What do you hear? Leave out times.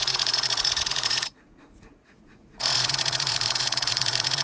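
Homemade toy exhaust silencer: a small DC motor spins a plate and shaft inside an aluminium body.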